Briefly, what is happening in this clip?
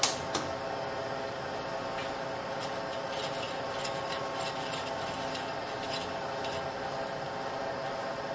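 Metal lathe running with its power feed engaged, taking a very light facing cut across a top fuel funny car clutch pressure plate at a slow feed rate.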